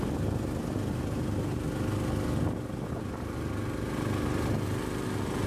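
Motorboat engine running steadily at speed, with water rushing past the hull. The sound dips briefly about halfway through.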